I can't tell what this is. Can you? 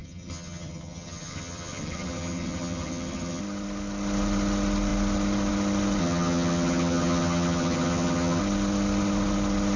dishwasher start stop short
The short sound of a dishwasher, starting, pumping water in the machine and stoping.
Recorded with the Sound Devices MixPre-6 recorder and the Oktava MK-012 microphone.